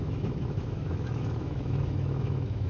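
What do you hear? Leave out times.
Boeing 737 cockpit noise on landing: steady airflow and engine noise.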